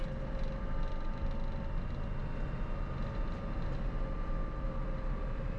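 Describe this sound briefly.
Tractor engine running steadily under light load, heard from inside the cab, with a constant whine from the drivetrain over the rumble as it drives along a farm track.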